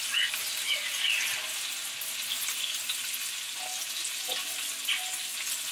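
Steak searing in a hot skillet on a gas burner: a steady sizzle with scattered small pops.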